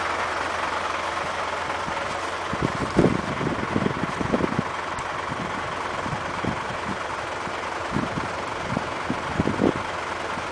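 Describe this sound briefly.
Dump truck engine running steadily, with uneven bursts of wind buffeting the microphone.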